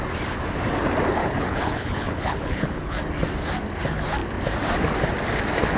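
Wind on the microphone over the wash of the sea, with a quick swish of a spinning rod being cast just at the start. From about one and a half seconds in comes a faint regular ticking, about three a second, as the spinning reel is wound in.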